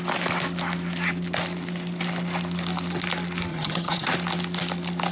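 A plastic mailer bag being twisted and pulled by hand to tear it open without scissors: the plastic crinkles and crackles in quick irregular bursts, loudest about four seconds in.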